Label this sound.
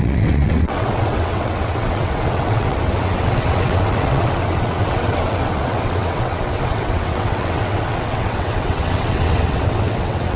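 ocean waves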